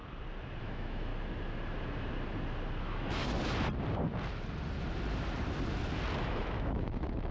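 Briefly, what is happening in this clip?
Wind rushing over a skydiver's helmet-camera microphone in freefall.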